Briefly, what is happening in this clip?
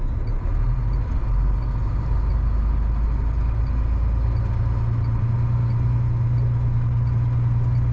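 Truck engine running steadily under way, a deep, even drone.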